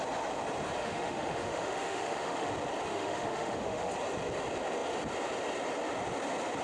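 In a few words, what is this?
steam train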